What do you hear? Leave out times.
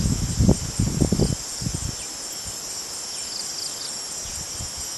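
Steady, high-pitched chorus of insects calling in grassland.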